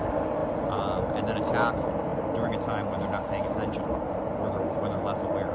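Skateboard wheels rolling over asphalt, a steady rumble with no break, with a few short chirp-like pitched sounds above it.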